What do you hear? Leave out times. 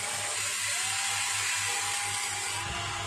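Small electric gear motors of a radio-controlled toy excavator whining steadily as the upper body swings and the arm and bucket lift.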